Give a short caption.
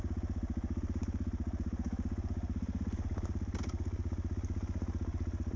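Enduro motorcycle engine running at a steady low speed, its exhaust pulsing evenly at one unchanging pitch, with a few faint clicks over it.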